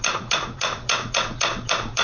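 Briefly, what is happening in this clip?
A metal spoon knocking against a stainless steel cooking pot.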